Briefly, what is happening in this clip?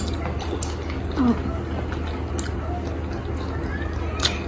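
A few soft, scattered clicks and taps of a fork and small fingers on a china bowl, with faint chewing, over a steady low hum.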